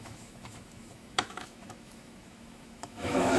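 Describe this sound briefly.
Small clicks, taps and scrapes of a screwdriver working screws out of the plastic underside of an HP PS/2 keyboard, with the plastic case knocking lightly on the table.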